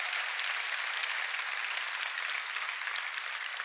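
Audience applause: many people clapping together, steady throughout.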